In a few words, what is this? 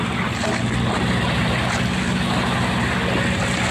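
excavator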